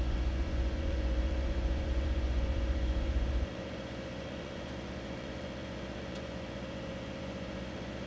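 A 2016 Subaru Crosstrek's 2.0-litre flat-four idles steadily at a raised cold-start idle in −31 °C cold. About three and a half seconds in, the sound abruptly turns quieter and loses its deep rumble, then the idle carries on evenly.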